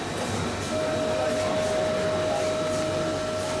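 Busy exhibition-hall din, a dense wash of crowd noise and machinery, with a steady high whine that comes in about a second in and holds.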